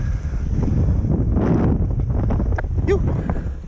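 Heavy wind buffeting on the microphone of a camera on a foiling stand-up paddleboard: a loud, steady low rumble, with a louder rush about one and a half seconds in. Near the end the rider exhales a breathy "phew".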